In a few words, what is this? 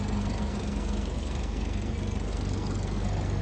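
road roller engine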